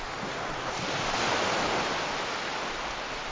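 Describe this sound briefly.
Sea waves breaking on a beach: a loud, steady rush of surf that swells and ebbs as each wave comes in.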